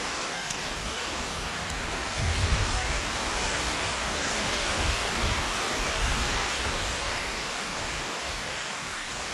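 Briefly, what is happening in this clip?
Steady hiss of wind and shallow surf.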